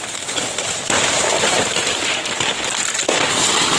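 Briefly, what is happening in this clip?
Machete chops and sharp snapping cracks as toko palm fronds are cut, with loud rustling and crackling of the large stiff fan leaves being handled.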